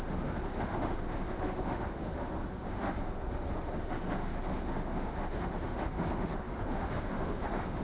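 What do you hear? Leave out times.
Cabin noise of a SOR EBN 9.5 electric bus on the move: a loud, steady rumble with rattling of the body and fittings as the bus rolls over cobblestone paving.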